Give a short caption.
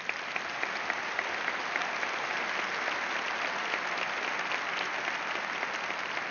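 A large audience applauding.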